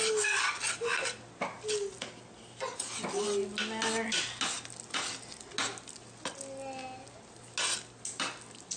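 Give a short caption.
A metal spoon stirring thick hot-process soap paste in a crockpot, with repeated scraping and clicking against the pot, as the superfat butters and oils are mixed into the cooked soap.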